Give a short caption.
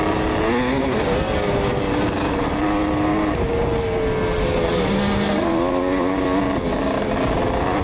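Honda CR250R single-cylinder two-stroke engine running under load close to the camera. Its pitch rises and falls several times as the throttle is worked.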